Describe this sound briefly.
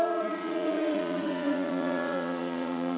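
ACA P-50 rotating electromechanical outdoor warning siren sounding its steady single-tone alert signal during a routine test, the tone swelling as the turning horn sweeps past.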